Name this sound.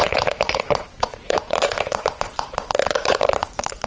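hairbrush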